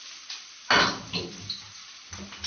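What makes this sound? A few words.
frying pan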